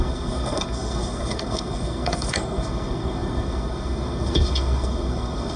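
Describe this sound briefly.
Turntable tonearm and cartridge being handled and cued by hand onto a spinning 7-inch single: a few light clicks and knocks over a steady low rumble.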